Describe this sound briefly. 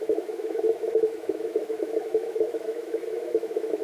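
Water bubbling and churning, heard underwater beneath a small cascade pouring into a stream. It is a dense, muffled bubbling that stays steady, with its sound packed into the lower middle range.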